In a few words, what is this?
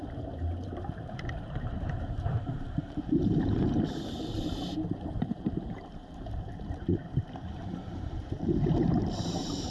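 scuba regulator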